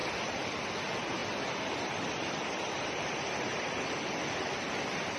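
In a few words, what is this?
floodwater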